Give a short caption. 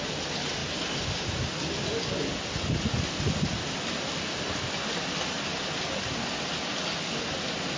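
Heavy rain falling steadily on clay-tiled roofs.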